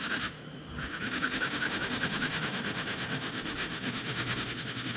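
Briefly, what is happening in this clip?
Graphite pencil shading on drawing paper.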